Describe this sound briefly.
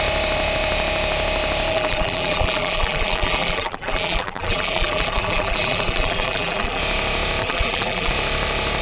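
Small 12-volt battery-powered air compressor built into a homemade pneumatic gun, running steadily as it charges the gun's air tank.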